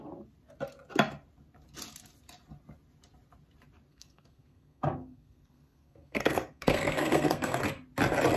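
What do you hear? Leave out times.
A few light clicks and knocks.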